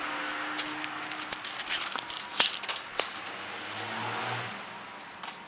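Footsteps on a concrete sidewalk over a steady hum of car traffic, with a few sharp clicks around the middle.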